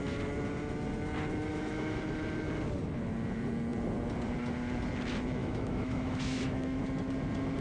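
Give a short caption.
Motorcycle engine under way, its pitch climbing steadily as the bike gathers speed.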